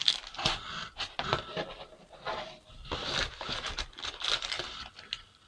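Cardboard camera box and its packaging being handled and opened: quiet, irregular rustling and crinkling with small clicks and knocks.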